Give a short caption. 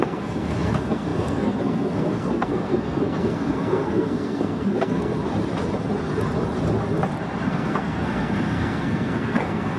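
Volk's Electric Railway car running along its narrow-gauge track: a steady rumble of wheels on rail.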